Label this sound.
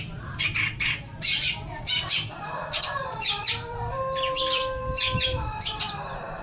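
shrike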